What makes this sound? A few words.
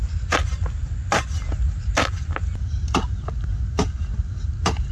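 hoe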